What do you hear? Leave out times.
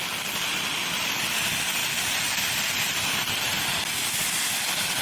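Steak and mushrooms sizzling steadily in a frying pan over a camp stove.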